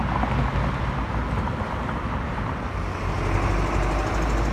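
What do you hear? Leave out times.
Outdoor street noise, likely traffic.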